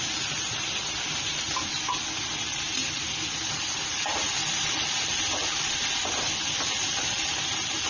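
Sliced onions sizzling steadily in hot oil over a high flame while they fry to light brown. A utensil stirs them and knocks sharply against the pan a few times, loudest about one and a half, two and a half and four seconds in.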